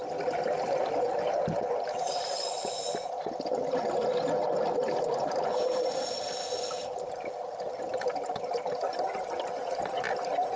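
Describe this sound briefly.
Scuba diver breathing through a regulator underwater. Each inhale is a short hiss, each exhale a longer stretch of bubbling.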